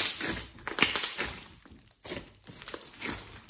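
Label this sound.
slime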